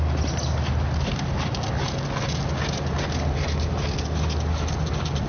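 Horse's hoofbeats, a run of short irregular clicks and thuds, over a steady low rumble.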